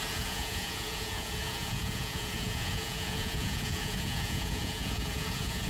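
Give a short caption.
Steam locomotive 34067 'Tangmere', a Bulleid Battle of Britain class light Pacific, letting off a steady hiss of steam over an uneven low rumble, without exhaust beats.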